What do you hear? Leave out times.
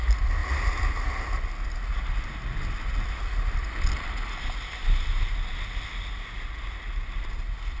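Wind buffeting a moving action camera's microphone, a deep uneven rumble, with the hiss of sliding over snow.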